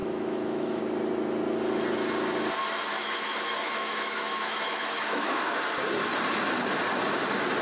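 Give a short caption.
Sawmill machinery running.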